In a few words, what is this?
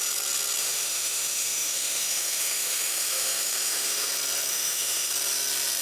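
angle grinder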